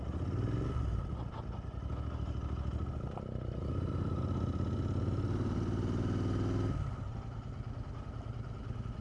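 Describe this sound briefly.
Royal Enfield Interceptor 650's parallel-twin engine under way, revs climbing through the gears.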